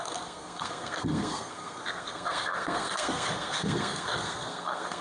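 Central Asian shepherd puppy panting as it mouths and tugs a knotted rope toy, with light clicks and four dull thumps on a wooden floor.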